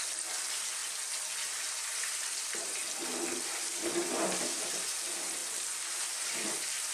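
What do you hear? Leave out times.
Corn-flour-coated pomfret fish steaks sizzling steadily as they fry in hot vegetable oil in a pan.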